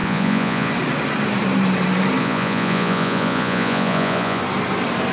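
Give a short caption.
Road traffic on the street below.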